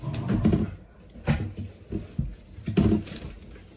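Four-week-old Australian Labradoodle puppies whimpering and whining in a series of short separate bursts, the loudest about three seconds in.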